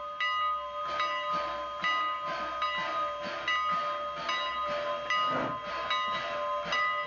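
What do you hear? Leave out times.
Steam locomotive No. 89 pulling away with its passenger train.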